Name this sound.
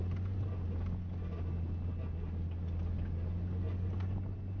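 4WD engine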